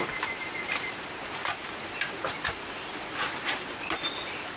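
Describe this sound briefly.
Irregular sharp knocks and clicks over a bed of outdoor noise.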